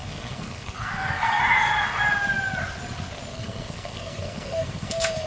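A rooster crowing once, starting about half a second in and lasting about a second and a half. Short calls repeat faintly around it, and a sharp click comes near the end.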